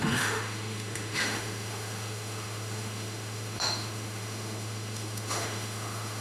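A metal spoon scoops saag paneer from a pan and serves it onto a ceramic plate: a few soft scrapes, and one sharp clink of metal on the plate about three and a half seconds in. Under it runs a steady low hum, and the curry, still on the burner, sizzles faintly.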